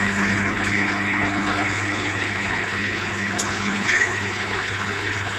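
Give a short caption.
Double-head keg washer running.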